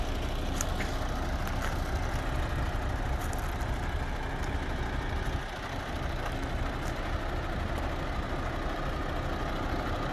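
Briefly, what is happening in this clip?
MAN TGX 480's D26 diesel engine idling steadily, a low, even running sound.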